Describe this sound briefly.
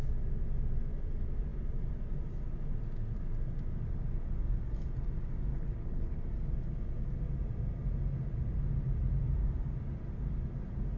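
Car driving along a paved road, heard from inside the cabin: a steady low rumble of engine and tyres.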